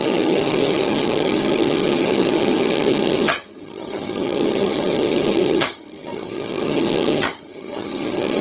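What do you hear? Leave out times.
Hand hammer striking a steel punch held on a red-hot steel block on an anvil.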